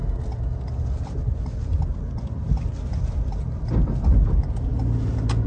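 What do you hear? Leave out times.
Road and tyre noise heard inside the cab of a 2022 Ford Maverick Hybrid pickup while driving, a steady low rumble.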